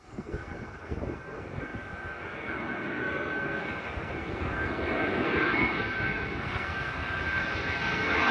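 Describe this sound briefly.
Turbine-engined airliner passing low directly overhead on final approach to land.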